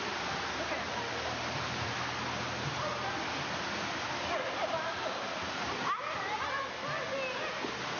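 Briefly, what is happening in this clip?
Steady rush of circulating water in a stingray touch pool, with indistinct chatter from many voices throughout.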